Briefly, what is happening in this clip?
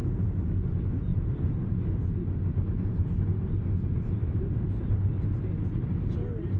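Steady low road rumble inside a moving car's cabin, with a few light clicks scattered through it.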